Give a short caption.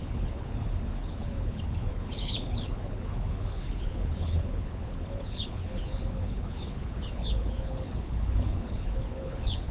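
Outdoor ambience of small birds chirping: short high chirps scattered throughout, over a steady low background rumble.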